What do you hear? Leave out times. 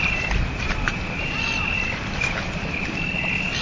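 Crickets chirping at night.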